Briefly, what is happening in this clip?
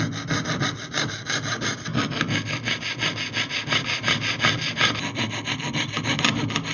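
Jeweler's saw with a fine blade cutting through thin sheet metal in rapid, even strokes, piercing out the openings of an engraved pendant design. The rasping runs steadily throughout.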